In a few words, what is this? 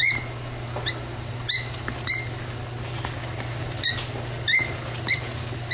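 budgie chick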